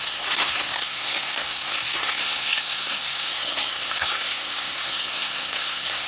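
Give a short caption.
Beef patties sizzling as they fry in a pan: a steady hiss.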